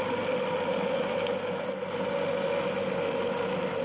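Electric blender running steadily, its motor humming as it beats oil, ground sugar and egg into cake batter.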